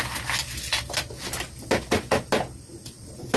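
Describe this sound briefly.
Dry maize husks being stripped from the ears by hand.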